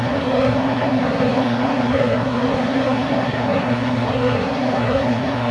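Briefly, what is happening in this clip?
Steady hum of a running kitchen appliance, fan-like, with a few sharp clinks of utensils.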